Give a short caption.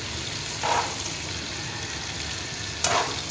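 Shrimp sizzling steadily in an oily coated wok, with metal tongs clicking against the pan now and then as the shrimp are picked up and lifted out.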